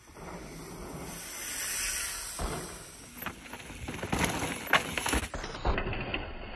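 Mountain bike descending a rough trail: a rising hiss of tyres on loose dirt, then a run of clattering knocks and rattles as the bike drops over rock, with sharp knocks about five and six seconds in.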